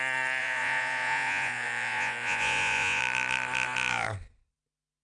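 A man's voice holding one long, low, steady-pitched vowel for almost five seconds, then cutting off abruptly.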